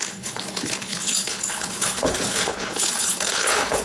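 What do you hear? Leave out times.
Small metal hardware (screws, lock nuts and washers) clinking and clicking as it is handled on a countertop.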